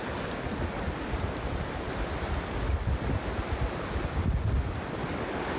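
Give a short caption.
Ocean surf: small waves breaking and washing up the sand around a shoreline rock.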